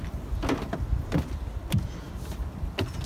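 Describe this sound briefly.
Footsteps climbing a yacht's molded fibreglass deck steps.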